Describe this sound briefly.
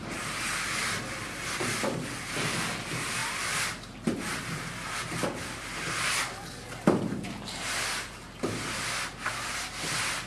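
Wooden straight edge scraped in repeated strokes over fresh, wet cement render to level the coat, a rough rasping sound with a few sharp knocks between strokes.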